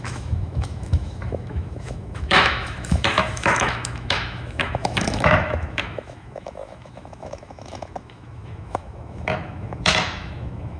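A run of light wooden knocks and clacks from a child handling a wooden wall activity panel, bunched together around the middle, with a few scattered taps afterwards and one sharper clack near the end.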